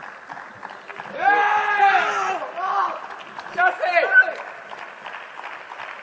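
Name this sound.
shouting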